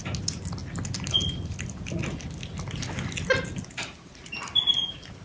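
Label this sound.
monkey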